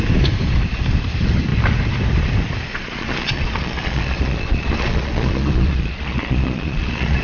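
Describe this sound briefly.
Wind buffeting the microphone: a loud rumbling noise that swells and drops unevenly.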